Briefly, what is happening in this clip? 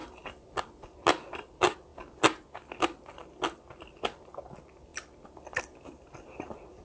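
A person chewing and biting a meal of egg-battered sausage and Korean side dishes, with many crisp crunches and clicks.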